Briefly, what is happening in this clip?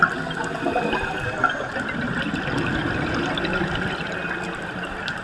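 Scuba diver breathing through a regulator, heard from inside an underwater camera housing.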